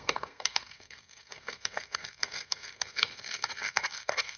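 Brown kraft-paper wrapping crinkling and crackling in the hands as its sticker seal is picked at and peeled off: a quick run of small, irregular crackles.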